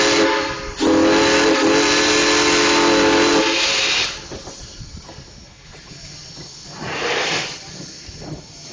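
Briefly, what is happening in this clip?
The steam whistle of a 1920 ALCO 2-8-0 steam locomotive blows three blasts, each several notes sounding together.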